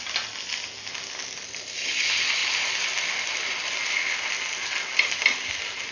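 Rice-and-bamboo-shoot batter sizzling in oil on a hot nonstick tawa as a fresh spoonful is laid on; the sizzle grows louder about one and a half seconds in. A few light clicks near the end.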